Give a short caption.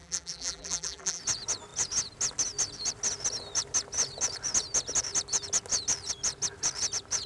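Common kingfisher nestlings in the nest chamber giving a rapid, unbroken run of high chirping begging calls, with a faint steady hum underneath.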